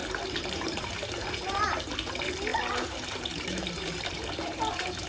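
Steady trickle of water running from a small spout down a metal chute, with faint distant voices now and then.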